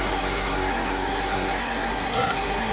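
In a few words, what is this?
machine hum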